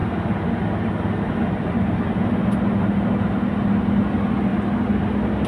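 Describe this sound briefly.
Steady engine and road drone inside a moving coach bus's passenger cabin, with a strong low hum that holds level throughout.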